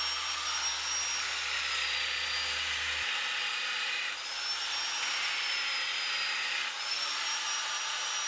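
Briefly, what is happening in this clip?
Angle grinder with a sanding disc on a rubber backing pad, sanding the wooden staves of a small barrel. A steady high motor whine over the rasp of the abrasive on wood, the whine dipping and recovering in pitch.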